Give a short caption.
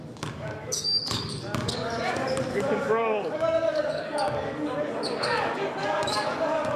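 A basketball being dribbled, bouncing repeatedly on a gym court during live play, with voices and reverberation from a large hall.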